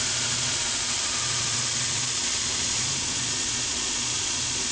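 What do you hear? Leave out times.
Belt grinder running steadily.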